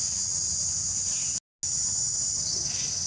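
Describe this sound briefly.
Steady high-pitched chorus of insects over a low background rumble, with a few faint short chirps.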